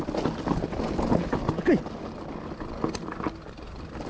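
Downhill mountain bike rolling down a loose, rocky dirt trail: tyres crunching over gravel and stones, and the bike rattling with irregular knocks as it goes over the bumps.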